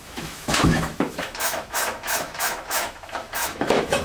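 Hand work at the motorcycle: a knock, then a run of about seven short scraping strokes, roughly three a second, that stop near the end.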